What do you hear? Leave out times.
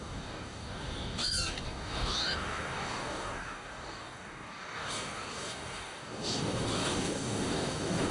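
Northern lapwings calling again and again.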